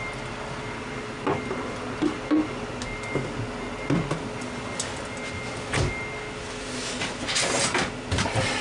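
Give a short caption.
Scattered light clicks and knocks of kitchen handling around a frying pan on a gas stove, over a steady low hum.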